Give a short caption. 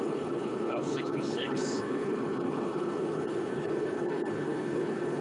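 Craftsman torpedo-style kerosene heater running: a steady roar from its burner and fan, with a faint steady whine over it.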